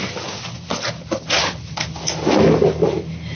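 Denim jeans rustling and swishing in quick, uneven strokes as they are handled and turned inside out, with a soft thump about three-quarters of the way in.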